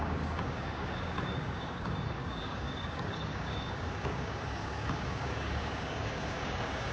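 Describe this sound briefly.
Steady traffic rumble from vehicles on the elevated road overhead, with a low engine hum.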